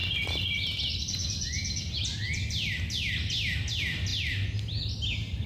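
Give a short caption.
Wild songbirds singing.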